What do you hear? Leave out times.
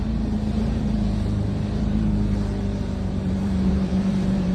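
Boat outboard motor running under way.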